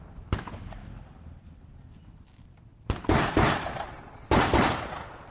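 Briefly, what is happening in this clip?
Semi-automatic rifle shots fired one after another at an irregular pace, often in quick pairs, each with a short echoing tail, with two brief lulls between strings of fire.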